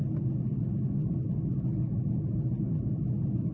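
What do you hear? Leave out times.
Boeing 737 cabin noise during the climb after takeoff: a steady, loud rumble of the engines and airflow heard from a window seat.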